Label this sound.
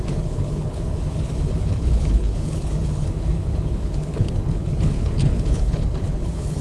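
construction machine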